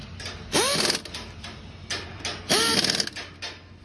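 Pneumatic impact wrench run in two short bursts about two seconds apart, each starting with a rising whine and then rapid hammering, as it runs the wheel nuts onto a tractor's front wheel.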